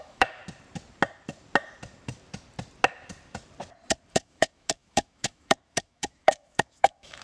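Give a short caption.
Wooden pestle pounding lemongrass, shallots, chilies and peanuts in a wooden mortar into a curry paste.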